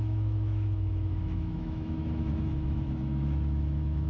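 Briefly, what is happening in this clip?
A motor vehicle's engine running while driving.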